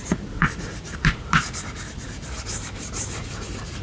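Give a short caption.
Chalk writing on a chalkboard.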